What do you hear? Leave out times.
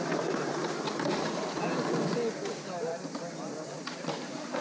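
Skateboard wheels rolling over rough concrete.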